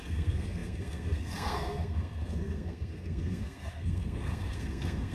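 Steady low rumble of wind buffeting the microphone on a boat at sea, with a brief hiss about one and a half seconds in.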